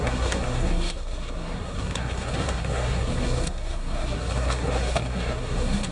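Support boat's engine running steadily, a constant low hum under the wash of choppy water.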